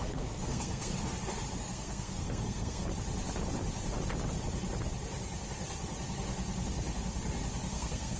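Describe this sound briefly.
Train running at speed, heard from a coach window: a steady rumble of wheels on rails with irregular clicks and clacks over the rail joints.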